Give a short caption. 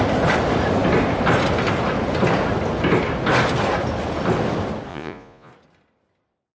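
Windmill mechanism working close up: a steady, dense mechanical rumble and rattle broken by repeated sharp metal clanks at uneven intervals.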